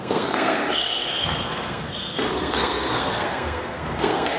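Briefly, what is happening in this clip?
Squash rally: the rubber ball hit by racquets and knocking off the court walls at irregular short intervals, with players' shoes squeaking and stepping on the wooden court floor.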